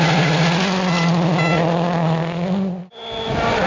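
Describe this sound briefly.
World Rally Cars, among them a Ford Focus RS WRC and Citroën C4 WRCs with 2.0-litre turbocharged four-cylinder engines, passing at speed on a gravel stage, the engine pitch rising and falling repeatedly through gear changes over tyre and gravel noise.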